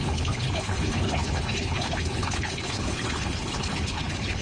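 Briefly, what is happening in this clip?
Newborn Jindo puppies suckling at their mother, a faint continuous wet clicking and smacking.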